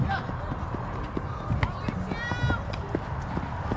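Players' voices calling out across a softball field, with no words made out, and one loud, high-pitched yell about two and a half seconds in; short sharp knocks scattered through.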